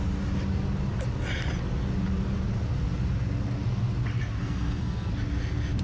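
Large diesel engine of an articulated dump truck idling steadily. A short scuffing sound comes near the end.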